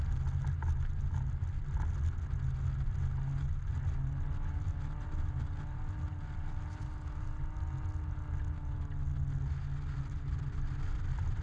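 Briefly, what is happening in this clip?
Car engine revving up and down over and over as the car is driven and slid across snow-covered ice, under a steady heavy low rumble of wind and road noise on an outside-mounted camera.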